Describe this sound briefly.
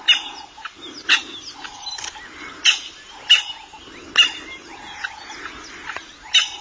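A series of about ten short, sharp animal calls at irregular intervals over a fainter, lower background murmur.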